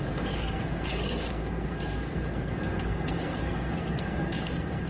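Shovels and a steel bar scraping through wet sand and gravel, several separate scrapes, over a steady machinery hum.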